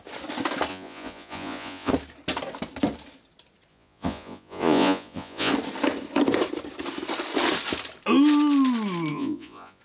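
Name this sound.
cardboard box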